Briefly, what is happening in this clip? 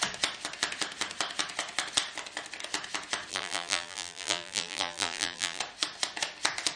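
A deck of fortune-telling cards being shuffled by hand.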